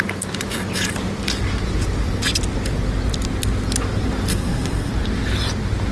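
Crab shell crackling and clicking as fingers pick and tear meat from a cooked crab, in scattered sharp ticks. Under it runs a steady low motor-like hum.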